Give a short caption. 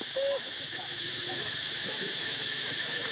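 Steady high-pitched drone of insects calling.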